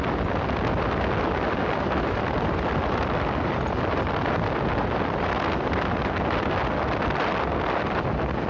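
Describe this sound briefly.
Loud, steady wind rushing over a phone microphone on a moving motorcycle, with the low rumble of the ride underneath.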